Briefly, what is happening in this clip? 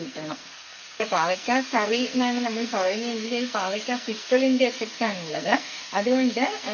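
A woman's voice speaking over oil sizzling in a pan as diced ripe bitter gourd is stir-fried with a spatula.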